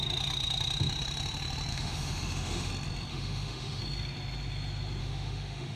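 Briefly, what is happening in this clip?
Heavy diesel engine running steadily with a low rumble, and a steady high-pitched whine over it.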